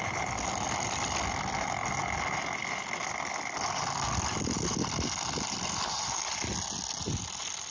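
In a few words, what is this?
toy track booster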